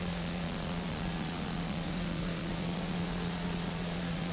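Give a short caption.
Steady hiss with a constant low electrical hum and buzz, unchanging throughout: the background noise of an old recording with no other sound on it.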